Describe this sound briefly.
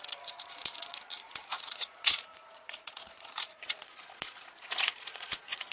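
Hands and a screwdriver working on a plastic LCD monitor's stand and casing: a steady stream of small clicks, taps, knocks and scrapes of plastic and metal as the stand's screws are undone and the monitor is moved about.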